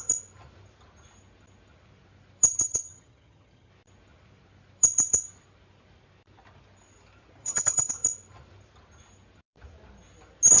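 Philippine hanging parrot calling: five short bursts of rapid, shrill, very high-pitched notes, about two and a half seconds apart.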